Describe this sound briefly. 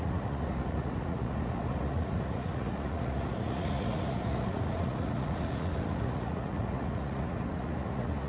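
Steady road and engine noise inside a moving car's cabin.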